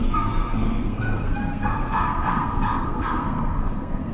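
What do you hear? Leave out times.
Wild turkey gobblers gobbling again and again, calls overlapping at different pitches.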